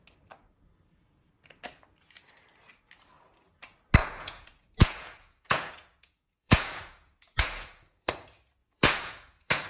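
Gold toy Desert Eagle pistol being fired: after a few faint handling clicks, about ten sharp shot sounds, each with a short fading tail, come one every half second to a second from about three and a half seconds in.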